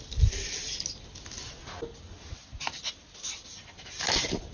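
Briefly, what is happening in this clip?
Glossy slime being worked and pulled apart: irregular sticky crackles and snaps.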